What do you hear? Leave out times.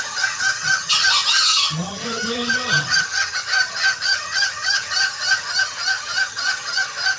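Fowl calling.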